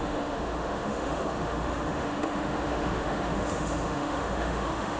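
Steady low background rumble with a hiss over it, and a faint click about two and a half seconds in.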